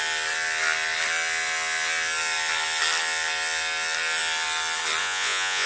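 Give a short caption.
Electric beard trimmer buzzing steadily as it is run over a sock to shave off loose fuzz, its pitch wavering slightly now and then as the cutter meets the fabric.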